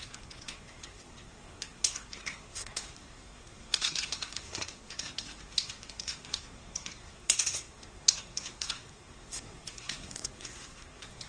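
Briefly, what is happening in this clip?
Typing on a computer keyboard.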